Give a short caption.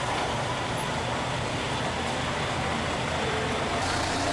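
Large tour coaches idling at the kerb: a steady low engine hum with some street traffic behind it.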